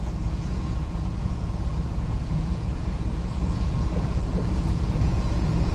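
British Rail Class 14 diesel-hydraulic locomotive D9537 approaching with a train of coaches. Its Paxman diesel engine gives a steady low drone that grows gradually louder as it nears.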